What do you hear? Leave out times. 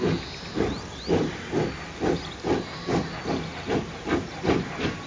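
Pt47 steam locomotive pulling away with its train.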